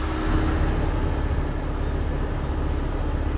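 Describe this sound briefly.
Diesel engine of a Peterbilt 389 heavy rotator tow truck running with a steady low rumble as it backs slowly up to another truck.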